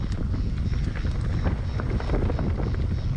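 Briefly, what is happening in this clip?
Wind rumbling on an action camera's microphone as a mountain bike descends rocky dirt singletrack, with the crunch of tyres on stones and short rattles and clicks from the bike.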